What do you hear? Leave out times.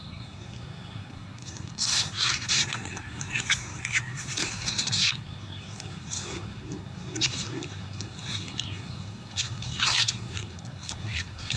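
Mostly quiet.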